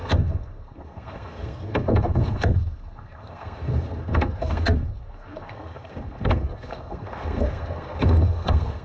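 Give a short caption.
Rowboat being rowed.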